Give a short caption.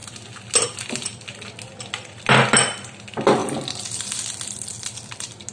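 Ghee melting and heating in a non-stick frying pan on a gas stove, giving a steady light sizzle. Several sharp clinks of kitchenware against the pan cut through it.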